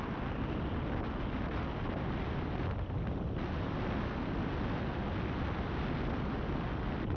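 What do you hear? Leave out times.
Wind buffeting the microphone of a rider moving fast downhill: a deep, steady rush of noise.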